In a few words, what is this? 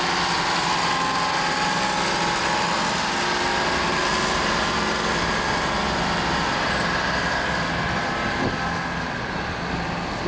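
truck engine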